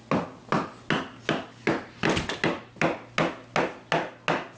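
Steady hammering: evenly spaced sharp blows, nearly three a second, starting about half a second in.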